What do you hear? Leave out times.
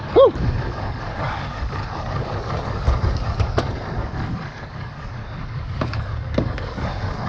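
Outboard motor running at trolling speed, a steady low rumble under the rush of water and wind.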